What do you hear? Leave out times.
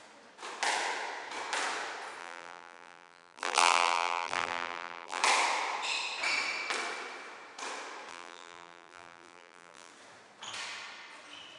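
Squash rally.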